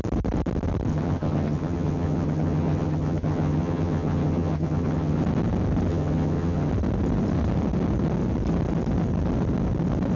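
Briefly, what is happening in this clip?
Airbus A320 cabin noise during the takeoff roll: a loud, steady low rumble of the twin jet engines at takeoff power and the aircraft rolling down the runway.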